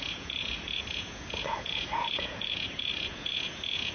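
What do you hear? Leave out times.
A frog calling in a fast, high-pitched pulsed trill, the pulses growing more distinct as it goes.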